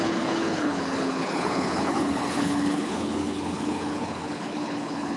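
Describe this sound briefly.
Automated Lodal side-loader garbage truck's engine running while stopped.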